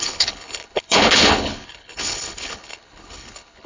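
A sharp click, then a few brief bursts of rustling and light clattering, the loudest about a second in.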